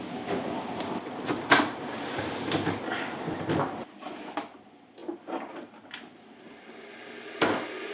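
A series of sharp clicks and knocks from kitchen handling, starting with an electric kettle's lid clicking shut. A steady background noise under the first half drops away about four seconds in.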